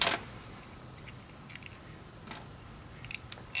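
Small metal clicks of steel shim washers being taken off a transmission shift fork and set down on a steel bench top: one sharper click just after the start, a couple of faint ticks, then a quick run of clicks near the end.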